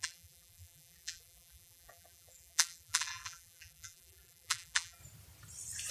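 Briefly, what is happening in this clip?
Cats chewing dry food: faint, irregular crunching clicks, a few at a time.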